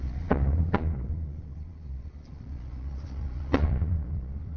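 Aerial fireworks shells bursting with sharp bangs: two in quick succession about half a second in, and a third just before the four-second mark, over a steady low rumble.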